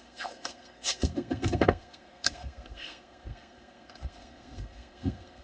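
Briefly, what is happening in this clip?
Hands pressing and smoothing blue painter's tape over a taped-up pistol and shifting it on a cutting mat.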